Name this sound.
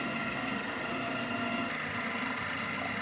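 ice cream maker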